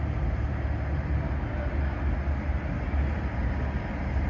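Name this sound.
truck engine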